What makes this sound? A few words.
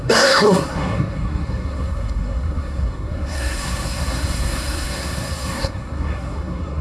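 vape mod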